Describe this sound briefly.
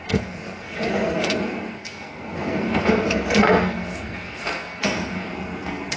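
Chrome wire shelves of a Häfele pull-out corner cabinet fitting sliding along their metal runners, rattling and clicking.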